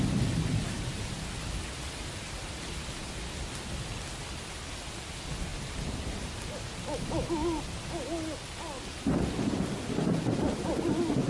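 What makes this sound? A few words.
thunderstorm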